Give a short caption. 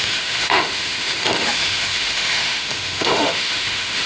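Fried idli pieces sizzling in a frying pan with an onion, capsicum and sauce mixture while a spatula stirs and tosses them. Short scrapes and knocks of the spatula against the pan come at irregular intervals over the steady sizzle.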